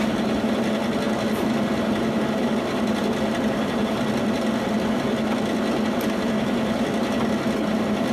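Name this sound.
welder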